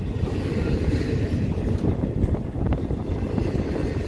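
Double-stack container freight train rolling past close by: a steady low rumble of the cars' wheels on the rails, with a single sharp click about three seconds in.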